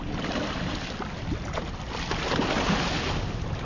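Hooked mahi-mahi (dolphinfish) thrashing at the surface beside the boat, a run of irregular splashes in churned water, loudest about two and a half seconds in.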